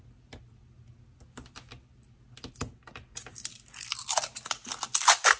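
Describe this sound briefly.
Blue protective plastic film being peeled off a metal nail stamping plate.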